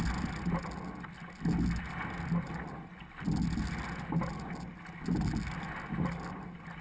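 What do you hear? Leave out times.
Racing double scull under way, heard from the bow deck: water rushing along the hull.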